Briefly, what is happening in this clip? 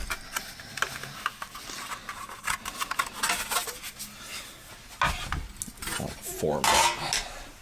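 Sheet aluminium and metal tools being handled at a workbench.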